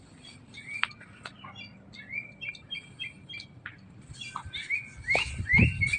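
Small songbirds chirping: a run of short, quick chirps and whistled notes from more than one bird, busiest in the second half, with a soft low bump about five and a half seconds in.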